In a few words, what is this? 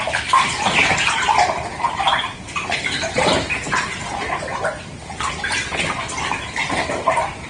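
bath water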